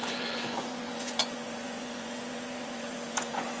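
A steady electrical hum, with a soft paper rustle near the start and a single light click about one and a half seconds in, as small circuit boards are set down on a notepad.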